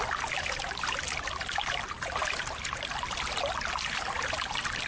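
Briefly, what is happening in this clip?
Water splashing and trickling as fish thrash in a net crowded in the shallows and the net is worked by hand: a continuous patter of many small splashes with no pauses.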